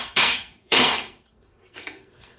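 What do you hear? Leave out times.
Sharp metallic knocks from a pressed sheet-steel panel being knocked free of a tight laser-cut steel jig.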